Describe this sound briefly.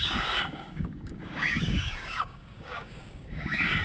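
Water lapping and sloshing against a kayak hull in three short surges, with wind rumbling on the microphone.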